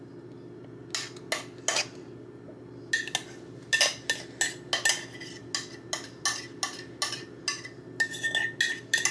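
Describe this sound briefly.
A metal spoon scraping and clinking against a pot and ceramic bowls as thick oatmeal is scooped out and served, in many short knocks and scrapes.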